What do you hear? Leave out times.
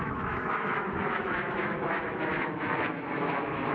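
Steady drone of an aircraft passing overhead, its tone sweeping slowly down and back up, with the soft thuds of a cantering horse's hooves on dirt.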